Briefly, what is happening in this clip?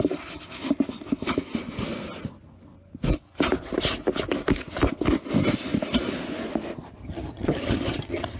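Irregular scraping and rustling against cardboard, with scattered clicks and knocks.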